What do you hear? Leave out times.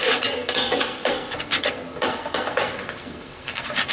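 Steel gears, shaft and shift fork of a 2015 Polaris Scrambler 1000 transmission clinking and scraping against each other and the aluminium case as they are fitted by hand.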